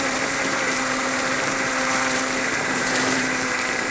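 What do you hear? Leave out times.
A Zagi flying wing's motor and propeller, heard from an onboard microphone.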